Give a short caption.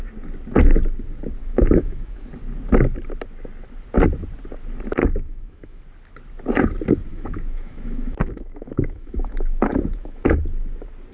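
Small waves slapping and knocking against the hull of an Itiwit 11 inflatable paddle board as it rocks in the chop.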